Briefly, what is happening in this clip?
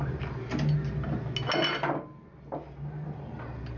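Hydraulic press's motor and pump running.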